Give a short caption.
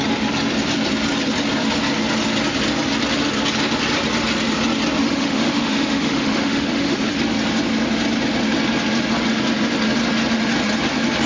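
An engine running loud and steady, its pitch shifting up and down a little now and then without any sharp revs.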